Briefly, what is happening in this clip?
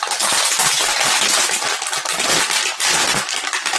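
Sealed plastic snack bag of rice crackers crinkled and handled right against the microphone: dense, continuous crackling full of sharp clicks.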